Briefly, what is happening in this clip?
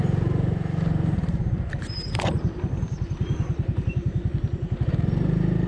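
Small motorbike engine running, heard from the seat while riding.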